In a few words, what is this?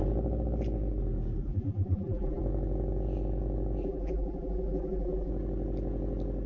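car engine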